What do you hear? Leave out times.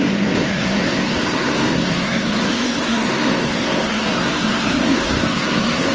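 Light Pro pulling tractor's turbocharged diesel engine at full throttle dragging a weight sled, with a high steady turbo whistle over the engine.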